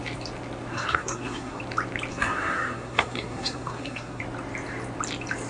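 A whisk stirring a thin lemon-juice marinade in a glass mixing bowl: faint liquid swishing with light, irregular clicks.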